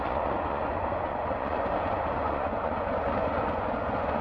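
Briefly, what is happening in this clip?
BR Britannia-class Pacific steam locomotive 70013 Oliver Cromwell working hard at speed with a passenger train.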